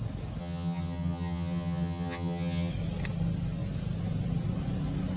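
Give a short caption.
A steady low motor rumble.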